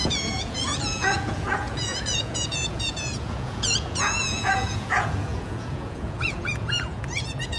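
Short, very high-pitched squeaks in quick runs, bending up and down in pitch, from a clown's squeaky noisemaker, over a steady low street hum.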